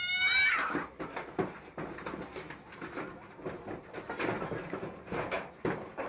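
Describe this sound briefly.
Two cats fighting.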